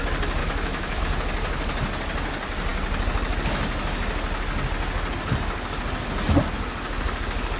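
Maruti Suzuki Omni van's three-cylinder petrol engine running steadily as the van creeps through a shallow river, with rushing water around it. A brief thump about six seconds in.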